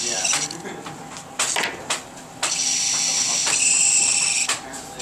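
A small Arduino wheeled robot's electric drive motors whirring with a steady high whine as it drives off, after a few sharp clicks and clacks in the first seconds.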